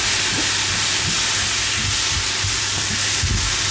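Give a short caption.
Onions and tomato frying in oil in a nonstick pan.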